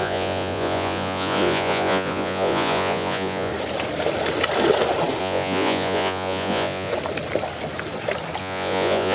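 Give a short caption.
Water splashing and washing, a steady rush with small irregular splashes.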